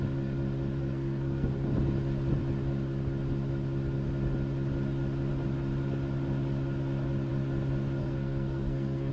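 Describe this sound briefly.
Motorboat's outboard motor running with wind buffeting the microphone and water noise.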